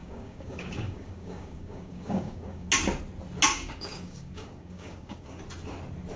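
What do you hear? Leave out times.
Intermittent clinks and knocks of tools and metal parts as a two-stroke engine is worked on by hand.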